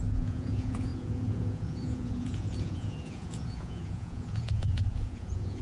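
Small wild birds at a backyard seed feeder giving brief, faint chirps, with a few sharp ticks, most of them close together near the end, over a low steady rumble.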